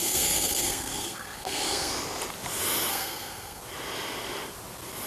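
A single sharp click of a putter striking a golf ball, about one and a half seconds in, amid a faint breathy hiss.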